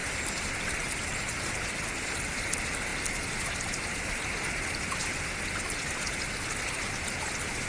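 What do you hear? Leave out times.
Shallow rocky stream running over small cascades: a steady, even rush of water. A few faint bird chirps come through it now and then.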